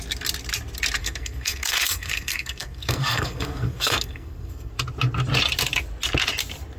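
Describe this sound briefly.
Plastic clicks and snaps as a Tobot transforming toy car-robot's parts are folded, turned and locked into place by hand. The clicks come in irregular runs.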